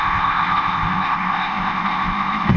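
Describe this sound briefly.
Comer cadet kart's two-stroke engine at racing speed, heard from onboard. Its pitch drops a few times as the kart slows for corners and climbs back up on the straights.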